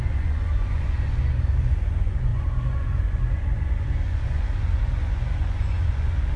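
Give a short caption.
Supercharged 6.2-litre V8 of a 2015 Corvette Z06 idling, a steady low rumble heard from inside the cabin.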